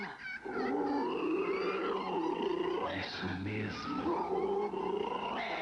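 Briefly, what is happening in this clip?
Creature roaring and growling, rising and falling in pitch with short breaks, as a horror-film monster sound.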